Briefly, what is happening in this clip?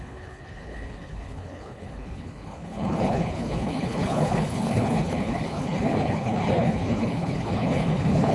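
Odakyu Line electric commuter train pulling in alongside the platform.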